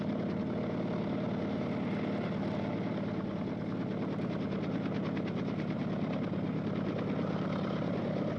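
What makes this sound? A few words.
helicopter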